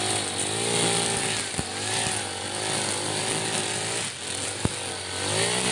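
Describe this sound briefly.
iPower EH40 40cc four-stroke backpack brush cutter with a nylon line trimmer head, cutting grass and weeds. The engine pitch rises and falls over and over with the throttle.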